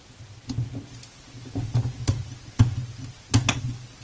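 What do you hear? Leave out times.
Needle-nose pliers and fingers picking and scraping hardened tan glue off a power supply's circuit board and components.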